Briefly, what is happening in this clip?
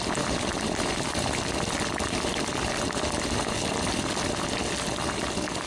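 Liquid boiling hard in a pot.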